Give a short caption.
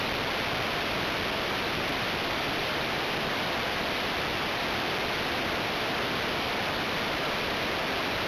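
Loud, steady rush of airflow and motor noise picked up by a small camera strapped to a Multiplex FunJet Ultra model jet in flight.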